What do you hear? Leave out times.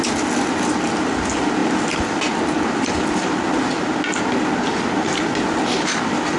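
Wet squishing of rice being mixed by hand with curry on a steel plate and eaten, with a few sharp clicks scattered through.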